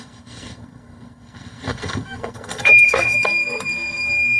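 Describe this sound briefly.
Keys rattling and clicking in the ignition of a Mitsubishi box truck.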